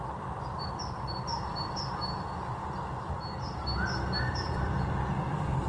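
Distant Boeing 737-500 jet airliner on approach: a steady low engine rumble that grows a little louder about three and a half seconds in. A small bird chirps over it in two quick runs of three high notes.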